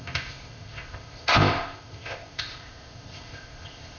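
A microwave oven door being shut, one sharp clunk about one and a half seconds in, with a few light clicks of handling around it.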